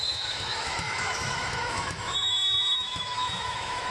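Dull thuds of a ball or feet on a gymnasium floor during a volleyball match, with a steady high-pitched tone starting about halfway through.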